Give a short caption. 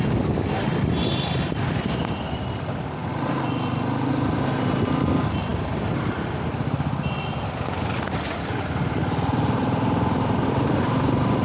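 Motorcycle engine running steadily under way, with road and wind noise from riding through traffic.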